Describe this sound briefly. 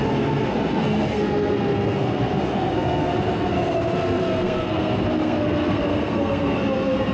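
Kintetsu 1026-series electric train arriving and braking to a stop.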